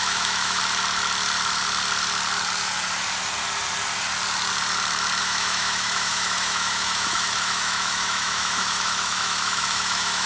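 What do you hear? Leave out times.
A Lego vacuum engine running steadily at nearly full throttle on a vacuum cleaner's suction, set to low power, during break-in, with a hiss of rushing air over the drone.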